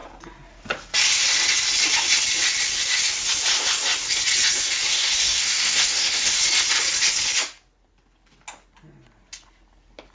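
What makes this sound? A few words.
hiss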